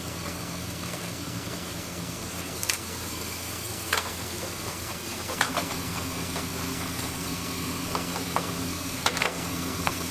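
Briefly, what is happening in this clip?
Kitchen scissors cutting through the shell and joints of a cooked king crab, in scattered sharp snips and cracks, with a steady low machine hum underneath.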